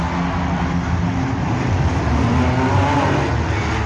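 Several demolition derby compact cars' engines running and revving together, loud and continuous, with pitch rising and falling as they accelerate.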